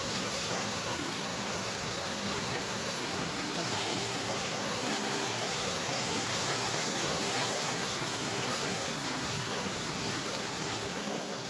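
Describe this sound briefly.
Small waves breaking and washing over a rocky shoreline close by: a steady rush of surf.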